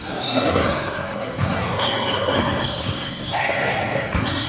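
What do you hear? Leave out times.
Basketball game in a gym: a basketball bouncing on the hardwood floor, sneakers squeaking and players calling out, echoing in the hall.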